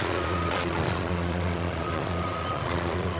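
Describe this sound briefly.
Diesel engines of Caterpillar hydraulic excavators running steadily on a demolition job.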